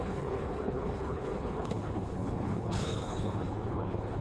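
Steady road and engine noise inside the cab of a moving pickup truck, with a low hum under it. It starts abruptly a moment in.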